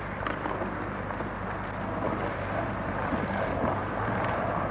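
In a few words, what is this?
skateboard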